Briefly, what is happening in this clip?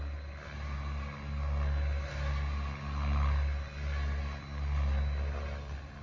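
Electric radio-controlled helicopter (Align T-Rex 650X) in flight.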